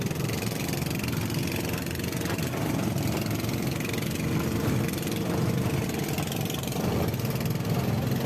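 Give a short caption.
Small outrigger boat engine running steadily at speed, over a hiss of wind and rushing water.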